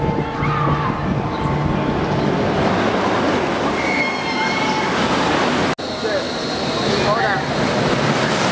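Steel roller coaster train running on its track, a loud steady rushing roar, with short high-pitched screams from riders above it. There is an abrupt cut about five and a half seconds in.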